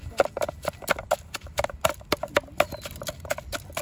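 Wooden pestle pounding chilies and greens in a metal pot, about four to five knocks a second, each knock with a short metallic ring.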